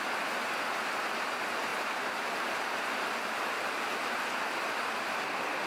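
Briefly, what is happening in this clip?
Steady rain pouring down, with water streaming off a roof edge onto wet ground: a loud, even hiss that doesn't let up.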